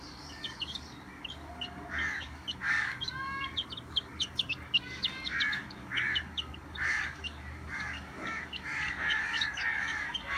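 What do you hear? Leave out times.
Young chicks peeping: rapid, short, high cheeps.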